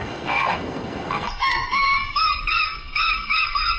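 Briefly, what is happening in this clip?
A string of short, unrelated animal-call recordings cut abruptly one into the next, among them several series of high, arched chirping calls.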